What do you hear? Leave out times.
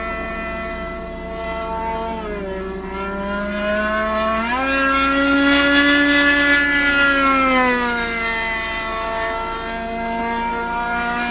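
The RC F-16 model's YS 45 glow engine and pusher propeller buzzing in flight, a single high drone whose pitch swoops down and up as the plane manoeuvres and passes.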